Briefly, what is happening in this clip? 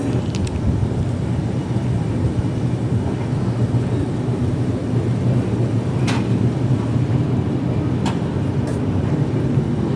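Indian Railways express passenger train running at speed: a steady rumble of the coaches with scattered clicks of the wheels over the rails.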